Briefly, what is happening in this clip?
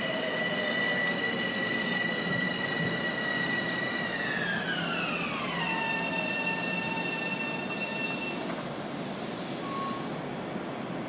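Metro-North M7A electric multiple-unit train pulling into the station and braking to a stop: wheels on rails growing louder as it draws alongside.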